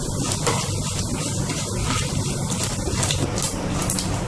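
Hot oil sizzling in a frying pan as mustard seeds, cumin and lentils are roasted for a tadka and stirred with a spoon. A steady hiss with a few sharp crackles scattered through it.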